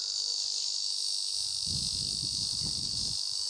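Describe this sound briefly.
Ezo cicadas (Lyristes japonicus) singing a continuous, steady buzzing drone.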